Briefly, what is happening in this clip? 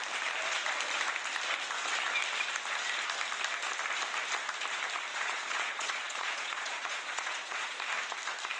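Audience applauding.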